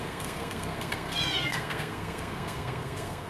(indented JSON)
{
  "title": "Jivalino, Koto island - Small tribes",
  "date": "2014-10-29 14:32:00",
  "description": "Small tribes\nZoom H2n MS +XY",
  "latitude": "22.04",
  "longitude": "121.57",
  "altitude": "31",
  "timezone": "Asia/Taipei"
}